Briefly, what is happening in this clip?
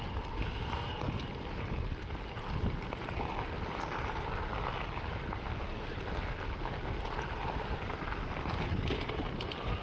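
Wind buffeting the microphone of a mountain bike mounted camera, over the crunch of tyres rolling on loose gravel and small rattles from the bike.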